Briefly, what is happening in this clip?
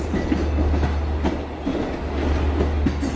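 Long Island Rail Road train of Kawasaki C3 bilevel coaches and EMD DE30AC diesel locomotives moving slowly, with wheels clacking over rail joints and a steady low rumble.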